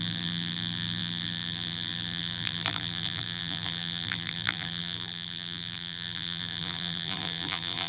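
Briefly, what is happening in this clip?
Steady high-pitched drone of insects (cicadas or crickets) in the background, with a few scattered sharp clicks.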